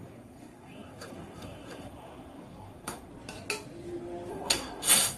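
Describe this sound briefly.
Kitchen dishes and a metal spoon clinking: a few light clicks.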